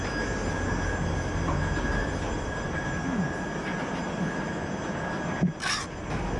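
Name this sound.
trowel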